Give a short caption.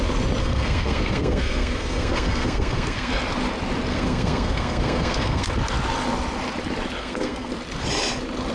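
Wind buffeting a helmet or handlebar action camera as a mountain bike rolls along a dirt singletrack, with the tyres running over the dirt. A few sharp clicks and knocks from the bike over the bumps stand out.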